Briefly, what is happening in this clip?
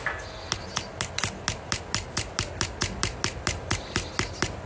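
A small hammer tapping a bent wire into a piece of wooden branch.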